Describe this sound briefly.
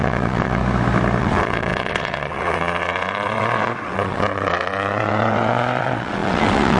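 Heavy diesel truck engines running and revving up and down as trucks drive off a ferry barge up the loading ramp, the engine pitch rising and falling with the throttle.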